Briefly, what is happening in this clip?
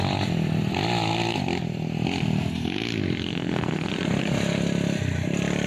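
Dirt bike engines revving and riding past one after another, the engine pitch rising and falling as each bike accelerates and goes by.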